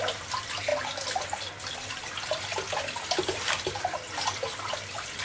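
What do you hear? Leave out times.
Kitchen tap running into a sink while lettuce leaves are washed by hand, with irregular splashing of water and leaves being moved about.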